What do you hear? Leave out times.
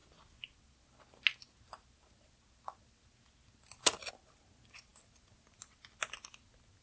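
Folded paper units of a modular origami cube being handled and worked with a plastic telephone card as a paper sticker unit is fitted in: an irregular run of small crisp clicks and crackly paper rustles.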